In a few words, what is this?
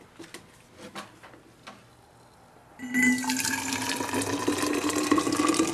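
liquid filling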